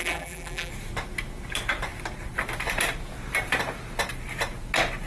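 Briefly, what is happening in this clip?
Plastic inner panel trim of a microwave oven door being pried loose with a putty knife and small flathead screwdriver: its retaining clips click and snap free, with light tool-on-plastic ticks between. The clicks come irregularly, a few of them sharper snaps.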